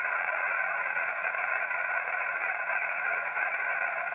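Steady hiss of band noise from an HF amateur radio transceiver's speaker, in single-sideband voice mode, heard through a narrow voice-width band. No signal comes through it: the calling station has dropped out into the noise.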